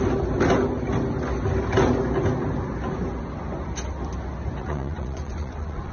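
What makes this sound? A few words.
machinery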